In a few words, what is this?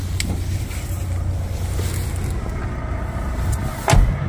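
truck door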